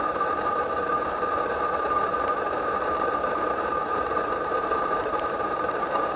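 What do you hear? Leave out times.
Steady machine hum with a constant mid-pitched tone, unchanging throughout.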